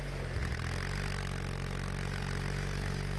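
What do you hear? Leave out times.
Simplicity Sovereign garden tractor engine running steadily.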